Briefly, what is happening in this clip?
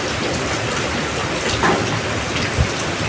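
Rain falling steadily, a soft even hiss.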